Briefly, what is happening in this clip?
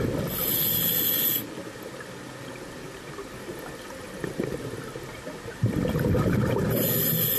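A scuba diver breathing through a regulator, heard underwater.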